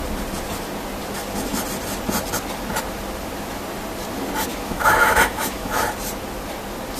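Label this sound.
pencil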